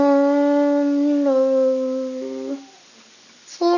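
A child humming a long held note that steps down slightly to a second held note, stopping about three seconds in, then a brief hummed note near the end.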